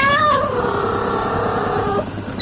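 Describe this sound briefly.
Domestic cats meowing: a short high falling mew, a louder wavering call that trails into a long, quieter held tone.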